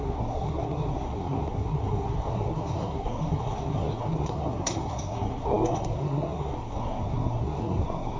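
Steady rush of storm-overflow water pouring from a pipe into a concrete pool, a low, even noise, with a few light clicks about two and a half and four and a half seconds in.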